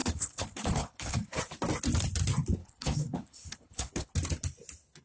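Dogs' claws and feet clicking and knocking irregularly on wooden deck boards as they move about.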